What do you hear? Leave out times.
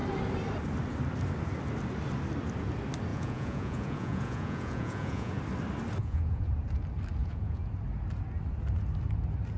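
Outdoor park ambience with faint voices in the background.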